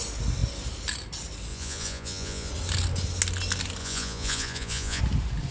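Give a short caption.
Aerosol spray paint can hissing in stroke-length bursts as black letters are sprayed onto a wall.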